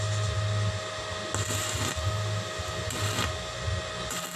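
Stick arc welding with an MIT-320 inverter welding machine: the electrode's arc crackles and sizzles, loudest in bursts near 1.5 s, 3 s and the end. A steady whine and low hum run underneath. The machine is welding again after its burnt transistors were replaced.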